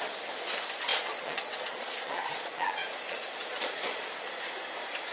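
KiHa 40 diesel railcar running along the line, heard from inside the car: a steady rumble of wheels on rail, broken by irregular sharp clicks as the wheels pass over rail joints.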